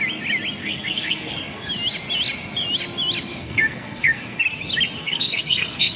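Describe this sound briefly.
Many birds chirping and singing in quick, overlapping calls over the steady rush of a waterfall and stream.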